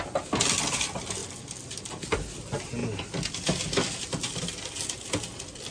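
Jacket fabric rubbing over the phone's microphone, with a string of small, sharp clicks and knocks throughout.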